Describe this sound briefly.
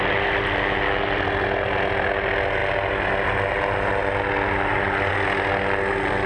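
A helicopter flying low overhead, its rotor and engine giving a steady, loud drone.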